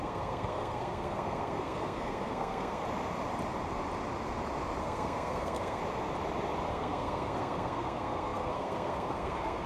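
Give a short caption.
Steady rush of a fast-flowing creek.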